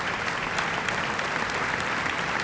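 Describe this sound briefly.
Theatre audience applauding: steady, sustained clapping with no change in strength.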